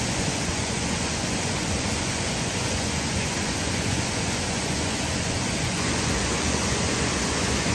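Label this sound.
stream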